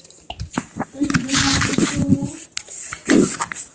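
Handling noise: a few light clicks and knocks close to the microphone, then a muffled voice mumbling for about a second and a half.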